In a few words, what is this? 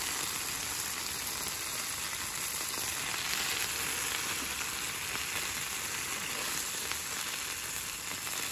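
frying pan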